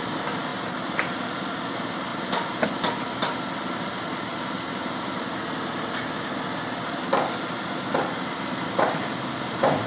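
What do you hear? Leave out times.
Crane truck's engine running steadily, with a hammer driving nails into roof trusses.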